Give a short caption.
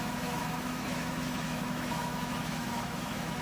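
Case IH JX100 tractor's diesel engine running steadily under load, driving a tractor-mounted three-row corn silage harvester as it cuts and chops standing corn and blows the silage out its spout. A continuous loud machine hum with steady whining tones from the harvester.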